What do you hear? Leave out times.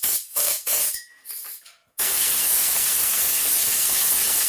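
Compressed-air blow gun blasting brass chips out of a lathe's four-jaw chuck: a few short bursts of hiss.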